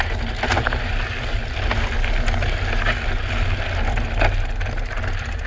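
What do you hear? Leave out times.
Drop-bar mountain bike riding over a rocky dirt trail: tyres crunching over gravel and stones, with frequent clicks and rattles from the bike and a steady low rumble.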